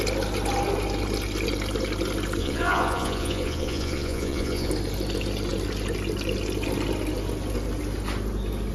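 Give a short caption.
Aquarium water running through a siphon hose into a plastic bucket, a steady trickle of water, as the tank is drained for cleaning.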